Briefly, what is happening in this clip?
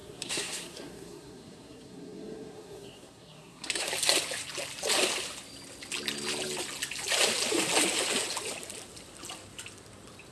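Golden barbs splashing at the water surface as they snatch floating bread.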